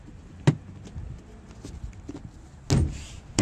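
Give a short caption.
Hand tapping the plastic top trim of a Range Rover L322 door panel to push its clips home: a dozen or more separate knocks at uneven intervals.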